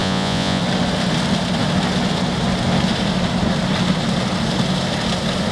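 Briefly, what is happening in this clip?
John Deere T670i tracked combine harvester running steadily under load while harvesting grain corn: a loud, even engine and threshing drone.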